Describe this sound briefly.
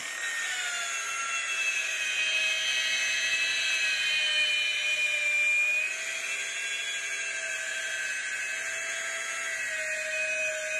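Large electric rotary buffer running steadily, its motor whining with a pitch that dips and rises slightly as the pad works medium-cut compound over a wooden rifle stock. This is the cutting stage, taking out sanding scratches before polishing.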